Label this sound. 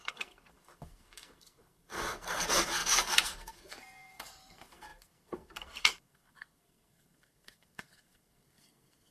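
cordless drill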